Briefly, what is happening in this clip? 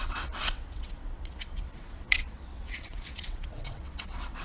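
Hand-sanding a 3D-printed plastic mask with a small piece of sandpaper: rapid short scratchy back-and-forth strokes.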